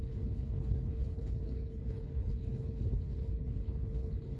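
Airliner cabin noise while the plane moves on the ground: a steady low rumble from the engines and rolling, with a steady mid-pitched hum.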